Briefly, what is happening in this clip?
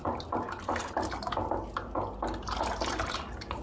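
A spatula stirring a watery green paste in a glass dish.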